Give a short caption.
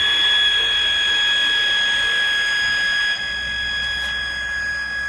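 Small electric water pump with an automatic pump controller running with a steady high whine and a low hum.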